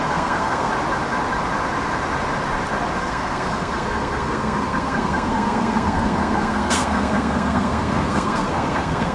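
Tram running with a steady high electrical whine over a low, even rumble, and one brief sharp click about six and a half seconds in.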